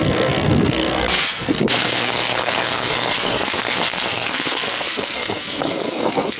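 The contacts of a high-voltage substation disconnect switch closing: a sharp crack about a second in, then a steady hiss that starts abruptly a moment later, the sound of arcing across the switch contacts.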